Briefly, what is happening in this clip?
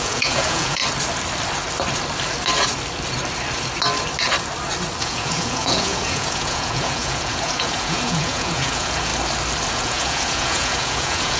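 Sliced beef sizzling steadily in a wok while a wooden spoon stirs it, with scattered sharp taps and scrapes of the spoon against the pan.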